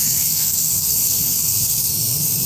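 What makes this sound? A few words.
cicadas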